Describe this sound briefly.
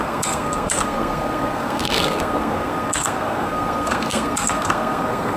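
Outemu Blue switches of a Zebronics Max Pro mechanical keyboard clicking as single keys are pressed now and then, about a dozen sharp clicks at irregular intervals.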